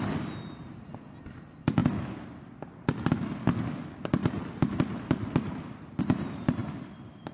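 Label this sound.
fireworks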